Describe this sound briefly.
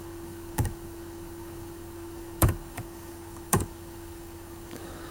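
Computer keyboard keys pressed one at a time: a handful of separate sharp clicks at uneven gaps, over a faint steady hum.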